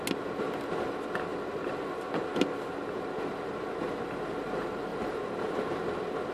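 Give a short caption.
Four-by-four's engine running steadily, heard from inside the cabin as it crawls along a muddy track, with a few sharp knocks.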